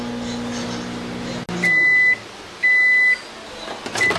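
Microwave oven running with a steady hum, then two long beeps as the heating cycle ends. Near the end comes a brief clatter as the door-release button is pushed and the door opens.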